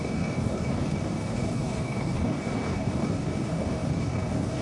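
Helicopter engine and rotor noise heard from on board: a steady, dense rumble with a constant high whine, cutting in suddenly just after the start.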